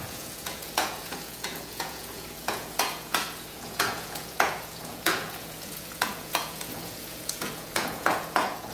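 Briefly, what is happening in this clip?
Chopped onion and garlic sizzling in oil in a nonstick frying pan, with a spatula scraping and tapping against the pan as it is stirred, giving many quick clicks over the sizzle.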